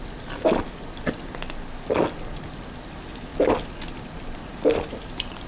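A person chewing food with soft, wet mouth sounds, about one chew every second and a half, five in all.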